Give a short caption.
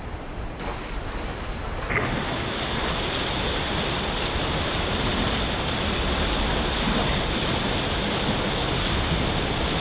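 Steady, loud rushing of a waterfall and fast creek water, growing louder as the falls are approached and ending in the spray at the base of the falls.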